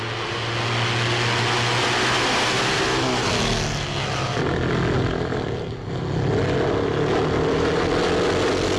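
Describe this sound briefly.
Motorcycle and motor scooter engines running as the bikes ride along, their pitch rising and falling with the throttle.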